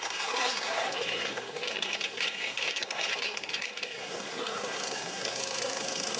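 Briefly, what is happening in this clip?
Hard wheels rolling over rough asphalt: a continuous grinding rumble full of clicks and rattles.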